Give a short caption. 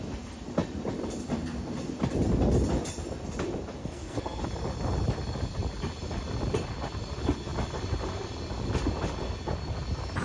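Passenger train coaches running slowly down a steep ghat gradient.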